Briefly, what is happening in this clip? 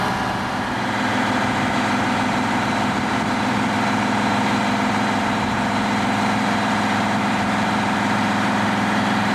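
Detroit Diesel engine of a 1981 GMC bucket truck running steadily while the aerial boom is worked.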